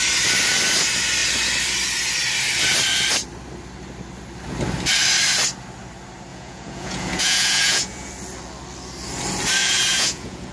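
Road-striping truck's paint spray guns hissing: a steady spray for about three and a half seconds, then switching on and off in three short bursts about every two seconds, laying a dashed line. The truck's engine and road noise rumble underneath.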